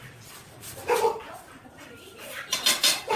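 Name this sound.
knife chopping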